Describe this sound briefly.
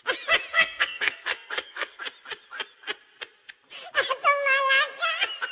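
High-pitched laughter.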